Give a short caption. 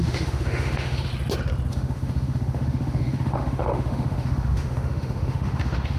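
Engine of a Tao Tao 125cc ATV, a small single-cylinder four-stroke, running steadily at low revs, with a few scattered clicks and knocks over it.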